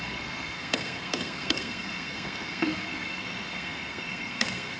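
Sharp metal-on-metal knocks, three in quick succession about a second in and two more near the end, from work on top of a steam locomotive's boiler. Under them runs the steady hiss of escaping steam.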